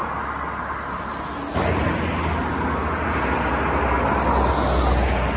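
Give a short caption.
Road traffic on a dual carriageway beside a cycle path, with wind rumble on a camera moving with a bicycle.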